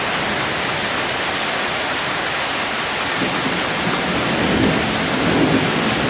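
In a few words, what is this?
thunderstorm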